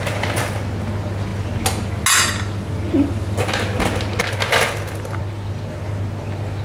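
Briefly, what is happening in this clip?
Pieces being dropped into and handled in a stainless steel mixing bowl.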